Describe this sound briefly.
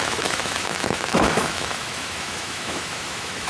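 Rain falling on an umbrella held over the microphone: a steady hiss of drops.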